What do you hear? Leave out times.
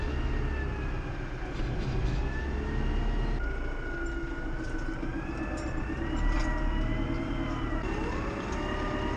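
Tractor engine running under load, heard from inside the cab, with a steady low rumble and a whine that rises and falls in pitch as the tractor drives.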